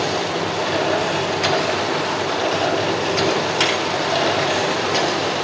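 Silk reeling machine running, a steady mechanical rattle of its turning reels and shafts with sharp clicks every second or two, the loudest about three and a half seconds in.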